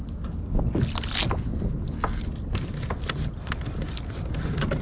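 Wind rumbling on the microphone and water slapping against a plastic fishing kayak, with scattered small clicks and knocks as fishing tackle is handled.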